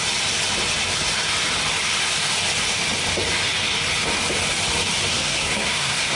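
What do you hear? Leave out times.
Chicken and chopped tomatoes sizzling in oil in a non-stick wok, with a spatula stirring and scraping against the pan in light, scattered clicks.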